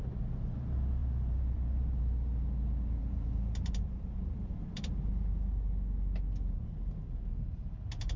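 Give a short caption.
Mercedes-Benz truck's diesel engine running as the truck drives at low speed, heard from inside the cab, with its pitch shifting a little as it pulls. Scattered sharp clicks, some in quick pairs or clusters, sound over it now and then.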